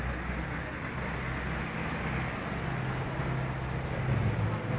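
Car engine running with road noise, its low hum growing louder about four seconds in as the car comes closer.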